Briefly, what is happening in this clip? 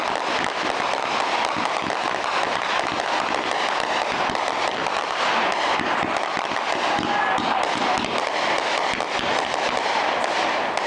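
Fireworks display.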